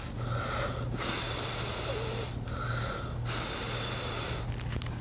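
A person blowing hard on a circuit board in long puffs about every two and a half seconds, drawing breath between them, to dry off cleaning alcohol. A steady low hum runs underneath, and a small click comes near the end.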